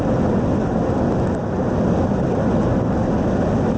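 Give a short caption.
Steady road and wind noise inside a car cruising at highway speed.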